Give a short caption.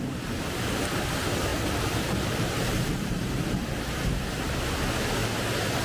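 Heavy rain pouring steadily, with wind buffeting the microphone in a low rumble.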